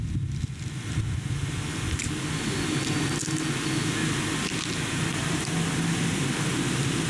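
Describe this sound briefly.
Steady low background hum and hiss of the room and recording.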